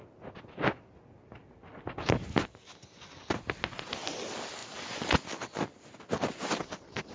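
Footsteps crunching through snow at an irregular walking pace, with a couple of seconds of steady rustling midway.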